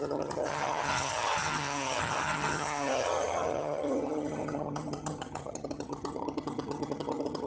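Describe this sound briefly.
Makita E2835 two-stroke chainsaw running with its bar and chain off, in a test run after cleaning.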